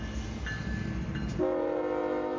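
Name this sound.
freight train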